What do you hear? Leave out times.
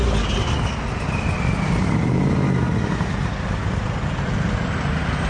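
Car engines running and revving as cars drive past one after another.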